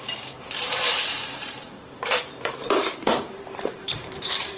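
Dried split dal poured from a plastic container into a steel bowl, a rattling hiss of grains lasting over a second. Then several sharp clicks and knocks as plastic storage containers and their lids are handled at a kitchen cupboard.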